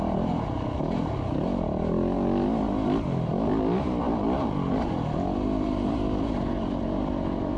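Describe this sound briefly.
Dirt bike engine revving up and down over and over as it is ridden.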